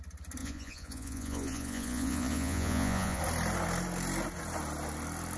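Kawasaki Prairie 360 ATV's single-cylinder four-stroke engine pulsing at low revs, then revved up about half a second in and held high as it spins donuts on ice, with a hiss of the tyres spinning on the icy surface, and eased back near the end.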